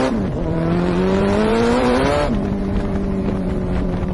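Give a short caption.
Suzuki-badged motorcycle's engine and exhaust under way: a steady cruising note that slowly drops in pitch as the bike eases off.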